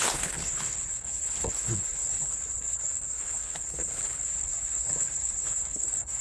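Steady high-pitched drone of insects in tropical scrub, with footsteps and the rustle of grass and leaves as someone pushes through undergrowth; the loudest rustle comes a little under half a second in.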